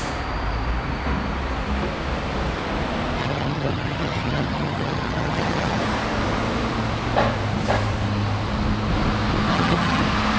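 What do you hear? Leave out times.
City road traffic running steadily below.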